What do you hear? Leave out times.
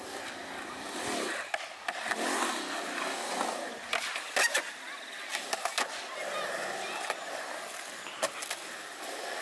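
Skateboard wheels rolling over concrete, broken by sharp clacks of the board hitting the ground and ledges.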